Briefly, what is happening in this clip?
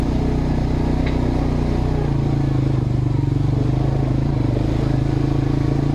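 ATV engine running at a steady trail-riding pace, heard from a camera on the rider's helmet.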